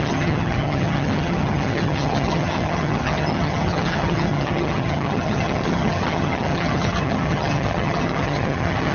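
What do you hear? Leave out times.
Open-sided excursion passenger cars and a trailing caboose rolling past on the rails.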